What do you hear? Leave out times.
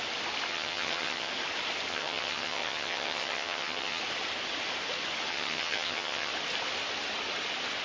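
Small forest creek spilling over a log ledge in a little waterfall: a steady rush of running water, loud and close.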